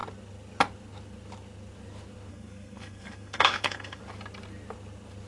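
Small metal parts and a soldering iron handled on a wooden work board: a single sharp click about a second in, then a brief clatter of clicks about three and a half seconds in, the loudest sound, with a few faint ticks between.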